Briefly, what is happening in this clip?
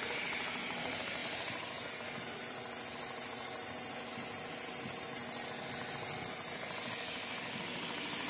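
CNC leather pattern sewing machine running, with a loud, steady hiss of compressed air that starts suddenly, over a faint steady hum from the machine.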